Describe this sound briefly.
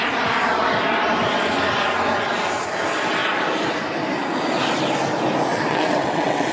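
Twin kerosene turbine engines of a large-scale Skymaster F/A-18 Hornet RC jet in flight: a steady rushing roar with a thin high whine.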